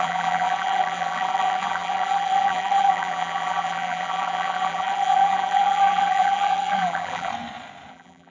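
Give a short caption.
A few knocks and clatters as the blender jar is handled and set on its base.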